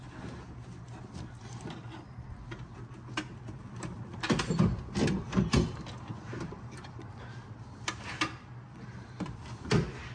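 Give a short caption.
Irregular clicks, knocks and rattles of hands working parts into place inside a car door: the new window regulator assembly, plastic clips and wiring harness being positioned.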